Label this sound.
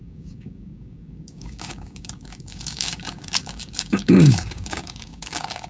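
card pack wrapper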